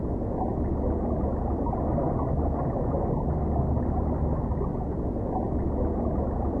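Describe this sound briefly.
Steady, muffled low rumble of water picked up by an underwater camera, with nothing higher than a dull murmur coming through.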